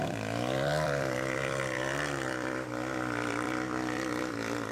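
Dirt bike engine revving hard under load as it climbs a steep dirt hill, its pitch wavering up and down with the throttle.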